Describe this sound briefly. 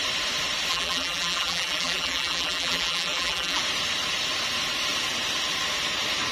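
Vertical band sawmill running, its blade sawing through a large log with a steady, even hiss.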